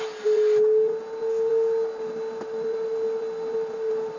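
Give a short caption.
A few light knocks.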